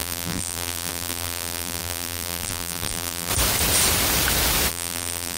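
About four faint, sharp clicks of steel tweezers against the small driver pins and metal housing of a dimple lock as the pins are picked out and set down, spread over the first few seconds.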